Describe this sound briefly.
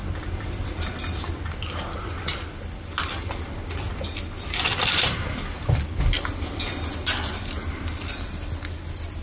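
A kakariki bathing in a stainless steel water bowl in its cage: scattered splashes and wing flutters.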